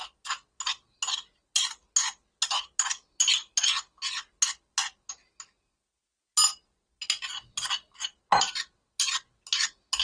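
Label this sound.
spoon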